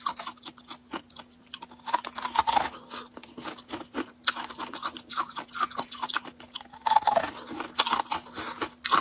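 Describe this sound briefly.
Crunching and chewing of coloured ice: a dense run of crisp cracks and chews. A faint steady low hum runs underneath.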